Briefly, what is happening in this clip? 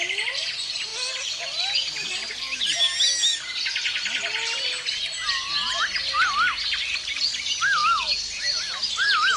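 Alexandrine parakeet calling and chattering among other chirping birds: a busy mix of short chirps, buzzy trills and rattles.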